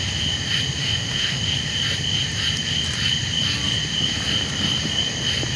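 Steady, unbroken chorus of crickets chirping at night, with a few faint soft ticks over it.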